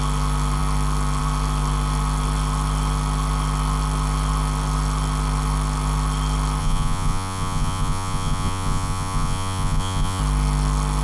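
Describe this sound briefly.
Steady low electrical mains hum with a faint hiss, unchanging throughout.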